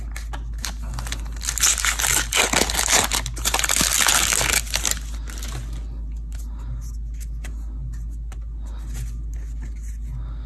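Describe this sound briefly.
Foil wrapper of a Magic.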